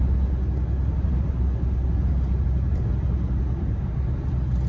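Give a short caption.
Steady low drone of a semi truck's engine and tyre and road noise, heard inside the cab while cruising at highway speed.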